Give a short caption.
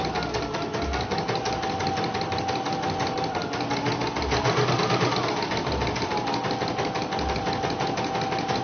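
CNY computerized embroidery machine stitching in a test run.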